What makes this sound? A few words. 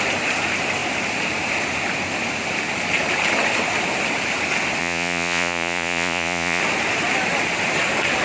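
river water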